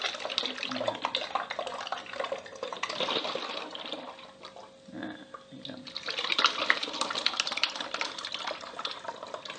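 Fermented rice wine (sato) and its soggy rice mash poured from a plastic tub into a funnel, splashing and trickling into a bottle. The pour eases off about four and a half seconds in and picks up again a second or so later.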